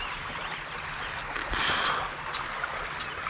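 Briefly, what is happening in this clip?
Small creek trickling and running in a steady hiss.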